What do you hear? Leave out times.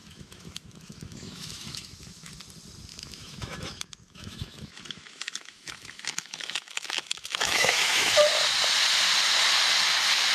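Small twig fire in a twig stove crackling and popping irregularly as its birch-bark and twig tinder catches.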